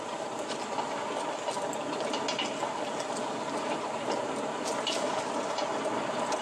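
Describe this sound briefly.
A steady drone of several held tones, with scattered sharp clicks and ticks.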